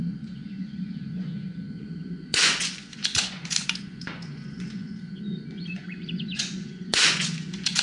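CZ .22 rimfire rifle shooting SK ammunition: two sharp shots about four and a half seconds apart, with several fainter cracks between them.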